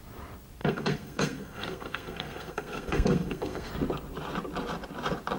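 Handling noise of the magnetic loop's end connector being fitted and screwed onto an SO-239 socket on the tuner box: a few sharp clicks and knocks about a second in and again around three seconds, then lighter scratching and rattling as the coupling is turned.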